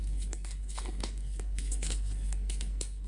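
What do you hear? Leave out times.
A deck of tarot cards being shuffled by hand, with quick, irregular clicks and flicks of cards against each other.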